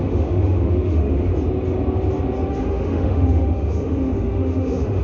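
Tram running along its line, heard from inside the car: a steady low rumble of wheels on rails with a faint hum from the traction motors.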